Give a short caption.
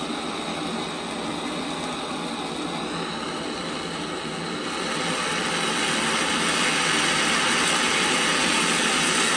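Steady hiss of a gas torch flame heating a brass stove fuel tank for brazing.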